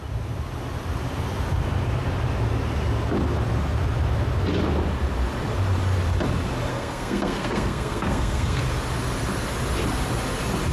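Black plastic door module of a pickup door being worked loose and pulled out by hand: scattered sharp plastic knocks and clicks, several close together in the middle, over a steady low shop hum.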